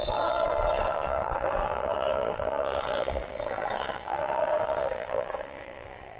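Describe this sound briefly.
Handball game in a sports hall: players and spectators shouting while a ball bounces on the court.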